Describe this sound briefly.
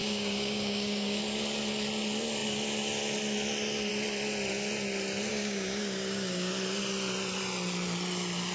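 Diesel pickup truck engine at full throttle, pulling a weighted sled.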